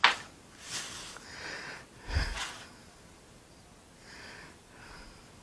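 Small spatula scraping and smearing putty thickened with Cab-O-Sil on cardboard, in short faint strokes, with a sharp click about half a second in and a couple of soft thumps.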